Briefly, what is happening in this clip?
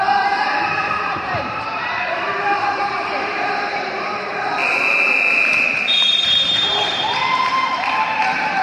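Spectators and coaches shouting and talking over one another in a gym during a wrestling bout.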